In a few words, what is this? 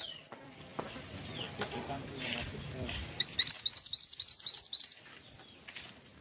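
minivet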